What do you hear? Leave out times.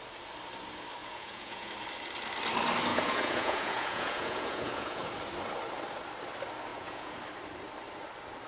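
Three-rail model trains running on metal track.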